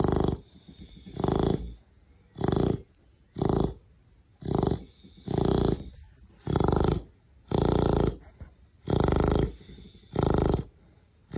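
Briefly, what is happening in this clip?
Beagle snoring in its sleep.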